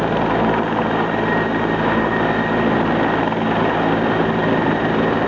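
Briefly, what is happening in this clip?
A landed fire department helicopter running on the ground with its rotors turning: a steady turbine whine over the rotor noise.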